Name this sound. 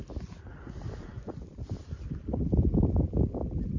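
wind noise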